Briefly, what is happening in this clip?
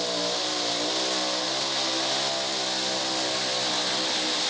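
Supercharged engine of a two-wheel-drive pulling truck running at full throttle while dragging the sled.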